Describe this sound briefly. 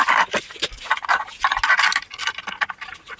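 Irregular clicks, taps and scrapes of an aluminium DRO linear scale and an Allen key being handled and fitted against a milling machine table.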